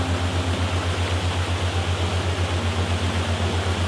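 Steady rushing of a waterfall, over a low hum that pulses rapidly, about ten times a second.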